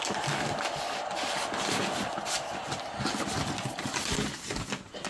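Plates and cutlery clinking and knocking on a table, a scatter of short sharp sounds over a steady background hum that fades near the end.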